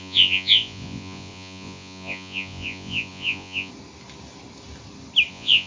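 Ducklings peeping: short, high, falling chirps. About four quick ones come at the start, then a softer run of about six in the middle, then two more near the end.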